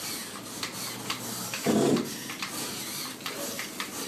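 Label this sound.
toy motor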